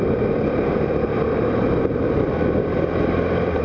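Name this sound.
motorcycle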